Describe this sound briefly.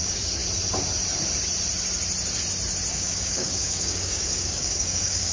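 A steady chorus of insects, a continuous high-pitched buzz that keeps on without a break.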